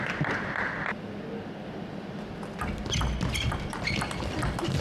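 Table tennis ball clicking on the table a few times near the start. After a quiet stretch of about two seconds a rally begins: quick ball hits on paddles and table mixed with the squeak of players' shoes on the court floor.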